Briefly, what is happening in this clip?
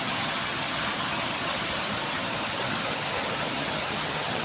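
Rushing water of a river running over small waterfalls and cascades.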